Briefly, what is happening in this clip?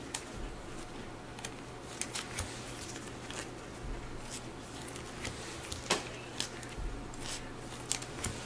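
Scattered quiet clicks and taps of trading cards being handled at a table.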